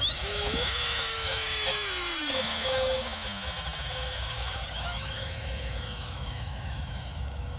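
Electric ducted fan of an FMS Super Scorpion 70 mm RC jet spooling up with a rising whine, then holding a steady high whine that fades over the last few seconds.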